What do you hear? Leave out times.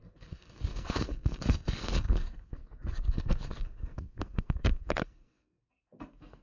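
Rustling and clattering handling noise as a person hangs up a corded telephone handset and gets up from a chair.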